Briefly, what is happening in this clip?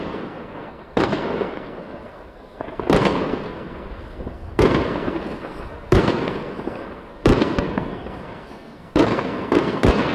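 Fireworks going off over a town.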